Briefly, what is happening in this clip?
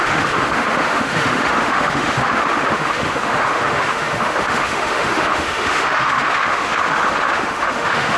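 Wind rushing over the microphone of a motorcycle riding at highway speed, mixed with road and traffic noise.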